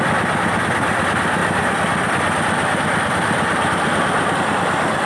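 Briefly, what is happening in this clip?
Mobile rice mill's engine and hulling machinery running steadily while milling paddy into rice.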